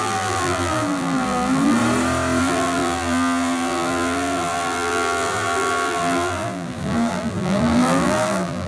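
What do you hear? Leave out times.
High-powered V8 car engines at full-throttle acceleration, the engine pitch falling and climbing with gear changes.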